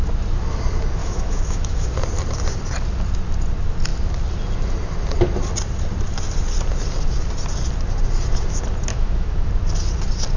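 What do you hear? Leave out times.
Light rustling, scratching and small taps of paper pieces being handled and pressed down onto a glue-wetted collage board, over a steady low hum.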